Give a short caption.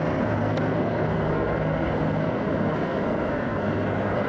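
Two military helicopters flying low overhead, their rotor and engine noise loud and steady.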